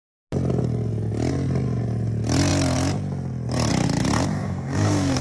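Dirt bike engine revved hard in about four surges, its pitch rising and falling, as the bike labours through deep mud.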